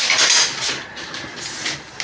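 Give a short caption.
Kitchen handling sounds: scattered knocks and clatters of a metal cooking pan and utensils, with bursts of rustling noise.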